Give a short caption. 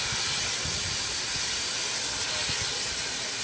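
Aberdeen & Rockfish No. 40 steam locomotive standing still and hissing steam steadily, with scattered low thumps and knocks underneath.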